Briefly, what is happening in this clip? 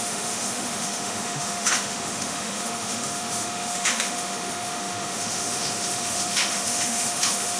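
Sea bream steak and king prawns sizzling in nonstick frying pans, a steady frying hiss with a constant hum underneath.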